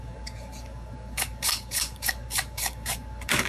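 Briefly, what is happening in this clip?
A metal-bladed pry tool scraping along the edge of a phone's metal midframe in short, sharp strokes, with softer rubbing in between.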